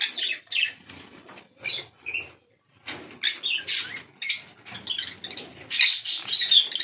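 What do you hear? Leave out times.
Pineapple green-cheeked conures chirping.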